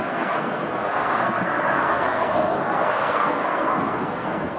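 Airbus A321's jet engines at taxi power, a steady rush that swells as the airliner passes, loudest between about two and four seconds in, then eases slightly. Wind buffets the microphone underneath.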